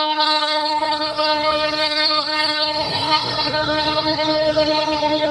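Passenger train's horn sounded in one long, steady blast, starting abruptly and cutting off near the end.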